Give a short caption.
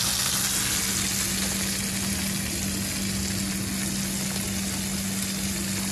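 Battered dori fish fillets deep-frying in hot oil.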